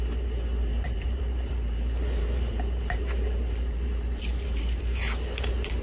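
Tape and transfer paper being peeled off a ceramic mug: faint rustling and crinkling, with a few sharp clicks, busier over the last couple of seconds.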